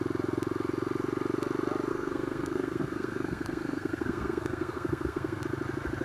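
Small single-cylinder motorcycle engine running at low revs with a steady, even putter, which turns choppier and uneven about four seconds in as the throttle eases off.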